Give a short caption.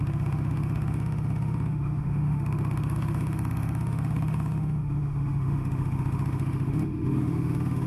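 Harley-Davidson V-twin motorcycle engine running steadily at riding speed on a dirt road, heard from the rider's seat, with a few small changes in throttle along the way.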